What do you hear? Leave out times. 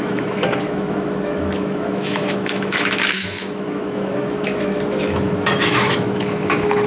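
A metal spoon clinks and scrapes against a saucepan as oatmeal simmering in soy milk is seasoned and stirred.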